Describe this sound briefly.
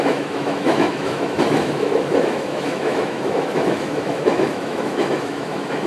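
Former Keio 3000-series electric train car running, heard from inside the passenger car: steady running noise and hum, with the wheels clacking over rail joints.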